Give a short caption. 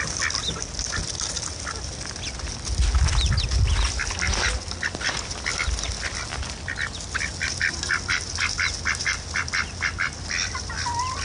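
Backyard poultry at feed: ducks quacking and chickens calling, some calls in quick even runs of short notes.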